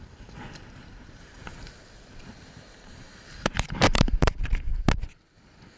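Low rumble of surf and wind on the microphone, with a cluster of loud knocks and thumps for about a second and a half, starting about three and a half seconds in.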